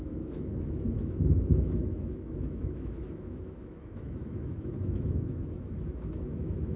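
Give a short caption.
Thunder.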